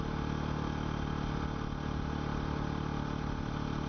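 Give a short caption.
Motorcycle engine running steadily under way on a gravel road.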